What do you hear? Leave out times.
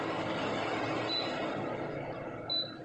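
Electric fans running with a steady whoosh of moving air and a low motor hum.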